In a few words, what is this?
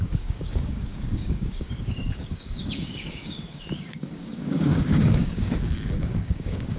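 songbird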